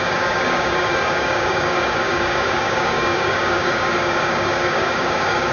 Sound effects > Objects / House appliances
Japanese-style toilet seat drying function
This is the drying function recorded from a Japanese-style toilet seat (bidet).
seat, Japanese, drying, style, toilet, bidet